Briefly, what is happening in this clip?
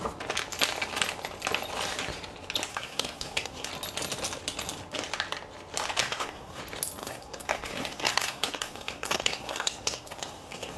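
Clear plastic bags crinkling and rustling as they are handled and pulled open, with scrapes and taps from a cardboard box being opened.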